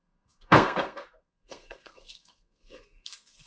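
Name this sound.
packaging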